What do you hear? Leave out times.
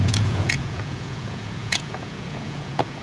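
Hand screwdriver unscrewing screws from an audio mixer's metal casing: irregular small metal clicks and clinks with the rub and rumble of hands handling the unit, swelling a few times.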